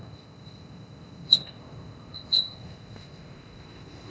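Felt-tip marker squeaking on a glass lightboard as strokes are written: two short high squeaks about a second apart, then a faint tick near the end.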